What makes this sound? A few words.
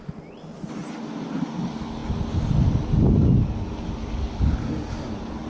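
wind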